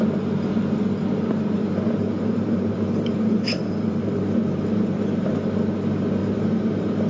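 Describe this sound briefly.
Steady low mechanical hum.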